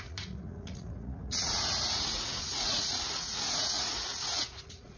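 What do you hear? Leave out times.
Aerosol spray can hissing in long bursts with short breaks, spraying a finish onto the wood.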